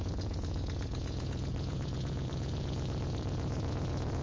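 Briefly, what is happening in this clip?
An older car's engine idling steadily, its exhaust heard close to the tailpipe and underbody as a deep, even rumble.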